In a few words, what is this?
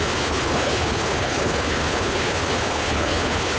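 waterfall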